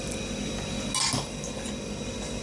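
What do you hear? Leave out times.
Metal fork clinking and scraping against a bowl during eating: scattered sharp clicks, some in quick clusters, over a faint steady hum.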